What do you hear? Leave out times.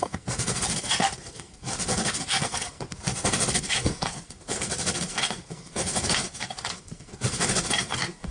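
Knife sawing through the hard crust of a stale French baguette, slice after slice: a dry, rasping scrape with each stroke, coming in short runs with brief pauses between slices.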